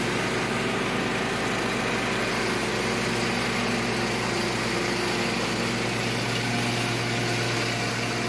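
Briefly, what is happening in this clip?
Toro riding lawn tractor's engine running at a steady speed while mowing thick grass, its mower blades turning.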